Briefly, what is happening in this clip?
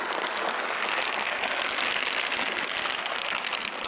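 HO scale model train rolling along the track, picked up by a small camera riding on a flat car.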